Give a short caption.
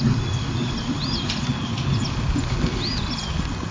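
Hoofbeats of a ridden horse moving over turf, with a low rumble under them.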